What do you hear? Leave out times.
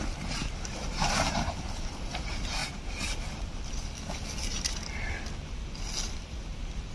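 Backpack being handled, zipped and slung on, with irregular rustling and scraping.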